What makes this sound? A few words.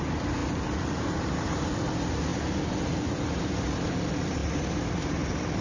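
combine harvester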